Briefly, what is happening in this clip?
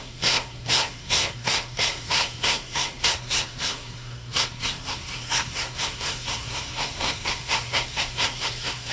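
Oxy-fuel cutting torch hissing steadily as it cuts through steel.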